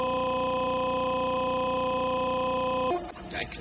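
A split-second of a man's scream looped over and over into a loud, steady buzzing drone, a YouTube Poop stutter effect, which cuts off abruptly about three seconds in. A man's voice follows.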